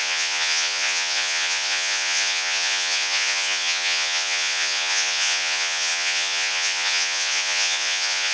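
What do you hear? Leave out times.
Steady rain falling on a carpet of fallen leaves: an even hiss with many small drop taps throughout.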